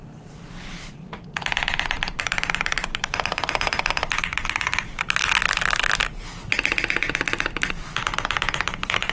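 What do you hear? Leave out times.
Fast typing on a Zoom65 mechanical keyboard with factory-lubed JWK linear switches, a PC plate, doubleshot PBT keycaps and full case foam, in its stock build: rapid, dense key clicks.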